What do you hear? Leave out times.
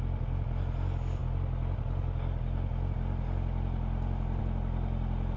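Suzuki Bandit 600 motorcycle's inline-four engine running steadily at an unchanging pitch.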